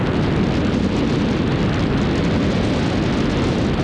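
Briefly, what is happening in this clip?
Steady rush of wind and airflow over a wing-mounted action camera on a Cessna 152, with the plane's four-cylinder engine and propeller droning underneath.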